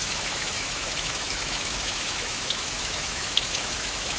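Steady, rain-like hiss with a few faint, scattered ticks.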